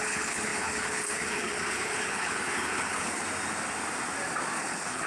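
Heavy truck driving through floodwater on a road: its engine running under a steady rush and splash of water thrown up by the wheels.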